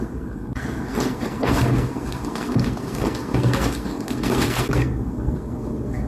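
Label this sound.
tote bag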